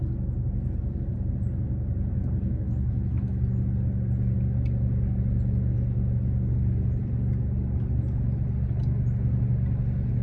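A boat motor running with a steady low hum that grows a little louder about three seconds in.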